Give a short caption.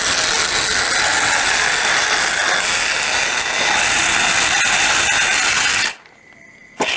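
National EZ6811 cordless hammer drill running free with the trigger held, the bit not pressed against anything so it spins without hammering.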